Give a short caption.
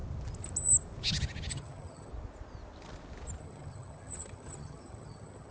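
Small songbirds calling: scattered short, high-pitched chirps and thin notes, some sliding downward. A few brief louder noisy sounds stand out.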